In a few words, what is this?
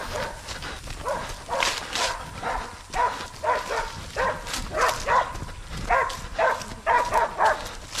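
dog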